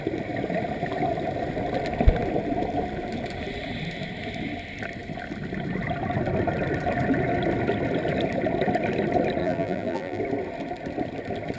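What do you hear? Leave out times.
Scuba diver breathing through a regulator, heard underwater through a camera housing: a short hiss on each breath in.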